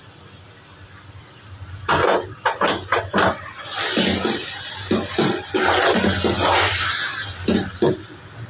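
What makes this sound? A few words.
frying pan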